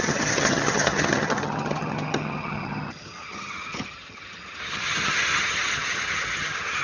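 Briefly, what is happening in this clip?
Consumer fireworks fountain spraying sparks: a continuous hiss thick with fine crackling.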